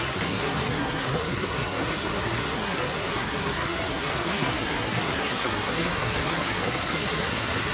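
Steady, loud rush of falling water from a waterfall.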